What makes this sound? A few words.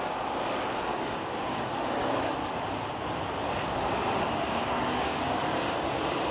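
race cars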